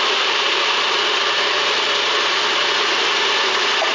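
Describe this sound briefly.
NutriBullet personal blender running, blending a thick green plantain and oats mixture.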